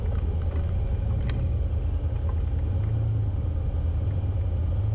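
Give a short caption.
Side-by-side UTV engine running under load, heard from on board as it drives a rough creek-bed trail.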